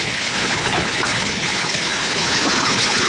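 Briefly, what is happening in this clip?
Muddy floodwater rushing and splashing against a car, heard from inside it.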